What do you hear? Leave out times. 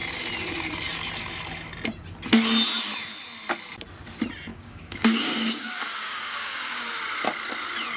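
Pine boards knocked and shifted on a wooden tabletop with scattered clicks and clatters.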